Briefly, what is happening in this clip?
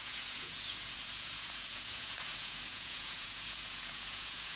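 Shredded cabbage, onion, carrot and capsicum sizzling steadily in hot oil in a stainless steel wok, stir-fried briefly to soften them.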